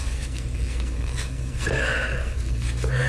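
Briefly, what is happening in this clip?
A woman crying quietly.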